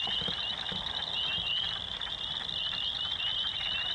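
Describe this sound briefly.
A dense, steady night chorus of many small calling creatures: rapid high-pitched chirps overlapping into one unbroken trilling that carries on throughout, with a few faint clicks over it.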